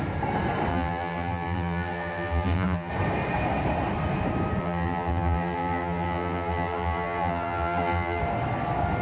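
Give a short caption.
Running sound of a Kintetsu 2800 series resistor-controlled electric train at fairly high speed, heard from inside the car.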